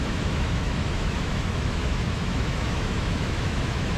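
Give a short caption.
Steady rush of white water churning over rocks in river rapids.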